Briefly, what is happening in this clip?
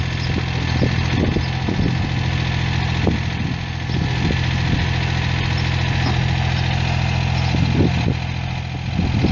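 Yanmar three-cylinder diesel engine of a small tracked utility carrier running at a steady speed.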